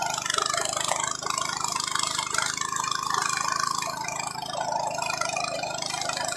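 Walk-behind push mower's 7.5 hp Senci petrol engine running steadily while the mower is pushed through thick dry grass.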